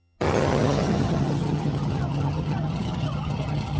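Loud, rough running noise of a fishing boat's engine at sea, cutting in abruptly about half a second in and easing slightly after.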